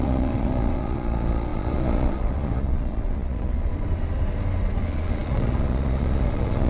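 BMW adventure motorcycle's engine running at road speed, heard from the rider's seat, over a steady rush of air noise. The engine note drops as the bike eases off for a bend and rises again near the end as it pulls away.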